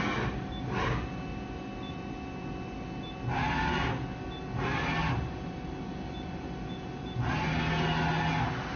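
DMG Mori ecoMill 1100V CNC vertical mill moving its axes under power, over the machine's steady hum. There are two brief sounds near the start, then whirring bursts of the axis drives about three and a half and four and a half seconds in, and a longer one of about a second near the end.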